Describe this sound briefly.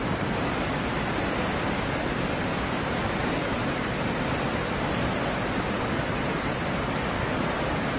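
Brandywine Falls, a waterfall pouring over rock ledges: a steady, even rush of falling water.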